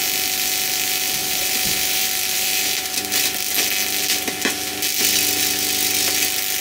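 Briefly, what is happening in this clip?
High-voltage arc on a bug zapper grid fed by a ballasted microwave oven transformer, crackling and hissing as it burns through a plant stalk lying across the wires, with sharp snaps and a steady hum beneath.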